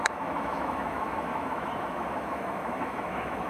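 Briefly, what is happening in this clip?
Wagons of a long car-carrier freight train rolling past on the rails.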